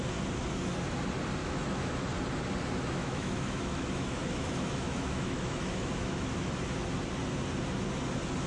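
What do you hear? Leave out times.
Steady rush of airflow over a Schweizer SGS 2-32 glider in unpowered soaring flight, even and unbroken.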